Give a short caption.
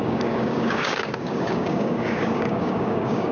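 A car driving through a road tunnel, heard from inside the cabin: steady tyre and engine noise with a low hum.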